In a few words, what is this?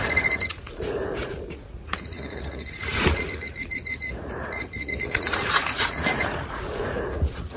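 metal detector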